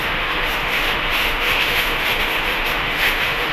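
Steel spoon rubbing oil over a chapati on a plate, soft scraping over a steady background hiss, with a few light clicks near the end.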